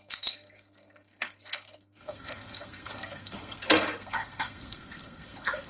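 A few light clinks of crockery, then a kitchen sink tap turned on about two seconds in, running steadily while hands wash under it, with a couple of knocks of dishes in the sink.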